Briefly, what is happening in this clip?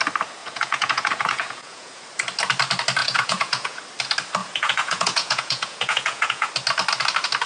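Fast typing on a white low-profile computer keyboard.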